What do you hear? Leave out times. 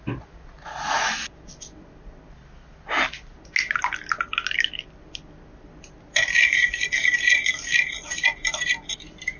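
Liquid ingredients, beaten egg and melted butter, poured into a glass mixing bowl in a few short splashes and drips.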